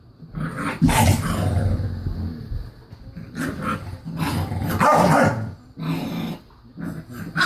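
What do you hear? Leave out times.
A dog growling and grumbling in a string of about eight vocal bursts, some short and some drawn out.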